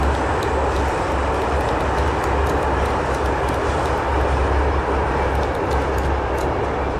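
Steady low rumble and hiss of a moving train, heard from inside the carriage.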